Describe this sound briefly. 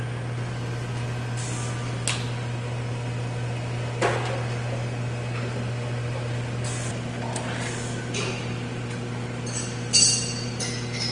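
Steady low electrical machine hum, even in level, with a scattering of light clicks and knocks.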